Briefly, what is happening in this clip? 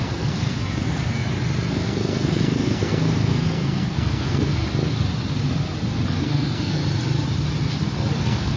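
Street traffic: car and motorcycle engines running nearby, a steady low hum with a haze of road noise.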